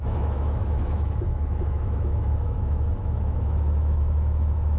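Steady low drone of a semi-truck's diesel engine with road noise, heard inside the cab of the tractor running bobtail without a trailer. The sound cuts out for a moment at the very start.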